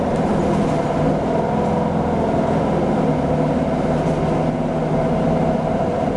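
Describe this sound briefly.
Nova Bus LFSA articulated city bus running in traffic: a steady drivetrain hum with held tones that shift in pitch a few times as the bus changes speed.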